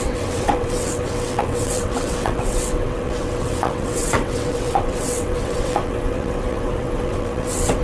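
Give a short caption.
Gloved hands working over a knobby mountain-bike tire, with irregular scrapes and clicks of glove on tread, over a steady hum.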